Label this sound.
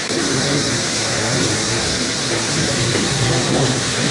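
water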